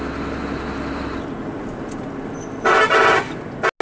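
Steady engine and road noise from a moving truck, then a loud vehicle horn honks for about half a second, about three seconds in.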